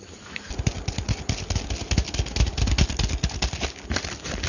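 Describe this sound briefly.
Fingernails tapping and scratching fast on a cardboard box, close to the microphone. A few sharp clicks come first.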